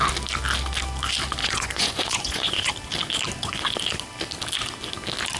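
Someone eating: quick, irregular crunches of biting and chewing food.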